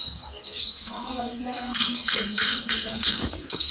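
Peacock's beak pecking in a small steel bowl: a run of sharp clicks starting about two seconds in, over a steady high hiss.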